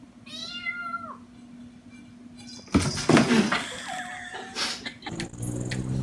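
Kitten meowing once, a long meow that falls in pitch, about a second in. About three seconds in, a sudden loud burst of noise takes over and is the loudest sound.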